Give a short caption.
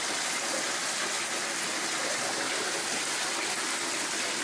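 Rain falling steadily, with water running and splashing in a small cascade.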